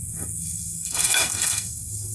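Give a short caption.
A thick steak sizzling steadily on a gas grill's grate.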